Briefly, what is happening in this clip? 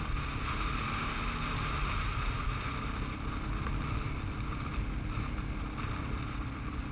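Quad bike engine running under way on a dirt track, its pitch rising and falling again and again as it accelerates and eases off, with steady wind rushing over the helmet-mounted microphone.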